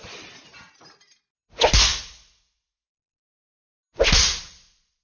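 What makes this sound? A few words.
whip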